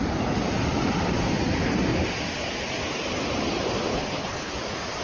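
Ocean surf breaking and washing onto a sandy beach, mixed with wind rumbling on the microphone; a little louder for the first two seconds, then easing.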